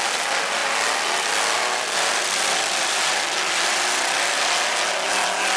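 Several demolition derby cars' engines revving at once, a loud, steady din of overlapping engines whose pitches waver up and down.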